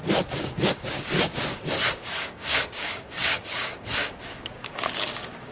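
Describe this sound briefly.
Large hand saw cutting through a fallen, weathered log, in fast, even back-and-forth strokes.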